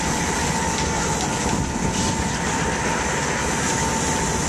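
Steady loud rumble of the sportfishing boat's engines with wind buffeting the microphone, and a faint steady high whine above it.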